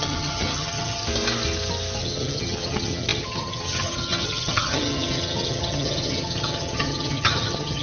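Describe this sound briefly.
Diced bell pepper frying in hot oil in a wok: a steady sizzle, with a spoon stirring the pieces and clicking against the pan.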